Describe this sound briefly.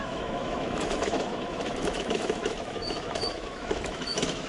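Electric e-bike's motor whining, its pitch rising and falling as the speed changes, over steady wind and tyre noise.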